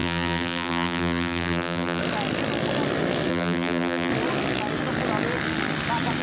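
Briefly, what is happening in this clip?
Several dirt bike engines running at race speed, rising and falling as the riders accelerate and back off, with a commentator's voice over them.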